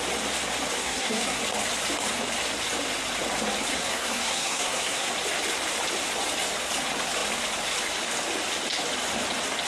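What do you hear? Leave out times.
Water pouring from an inlet pipe into a koi holding vat: a steady splashing and trickling.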